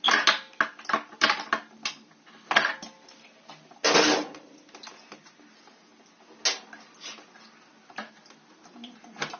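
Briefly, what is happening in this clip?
Irregular metal clicks and clinks of a wrench working the nuts that hold the heating-element flange on an Atlantic 50-litre electric water heater, as the flange is unbolted for descaling. The clicks are scattered throughout and loudest in the later middle part.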